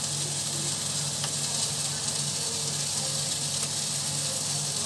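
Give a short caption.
Burger patties sizzling as they fry in a non-stick frying pan, a steady hiss.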